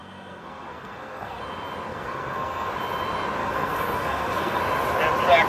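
Approaching train rumbling, growing steadily louder, with a steady high whine running through it.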